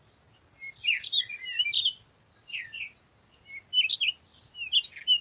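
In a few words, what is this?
songbird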